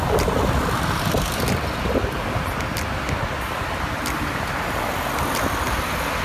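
Wind buffeting the microphone and steady road and traffic rumble, recorded while riding on the back of a moving two-wheeler.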